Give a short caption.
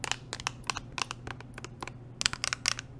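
Long nail-ring tips tapping quickly and irregularly on a water bottle.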